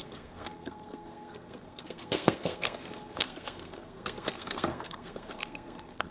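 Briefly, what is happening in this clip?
A slice of thin-crust pizza being pulled from the pie on aluminium foil, close to the microphone: scattered crackles, foil crinkles and soft clicks as the slice comes free.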